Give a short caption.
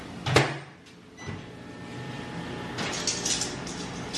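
Kitchen cupboard doors and dishes being handled: four or five sharp knocks and clunks in quick succession.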